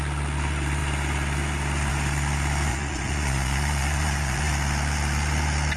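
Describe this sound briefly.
International 844 XL tractor's diesel engine working steadily under load while pulling a disc harrow through stubble.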